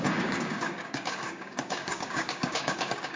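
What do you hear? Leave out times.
Speed bag being punched in a fast, continuous rhythm, the bag rattling against its wooden rebound board.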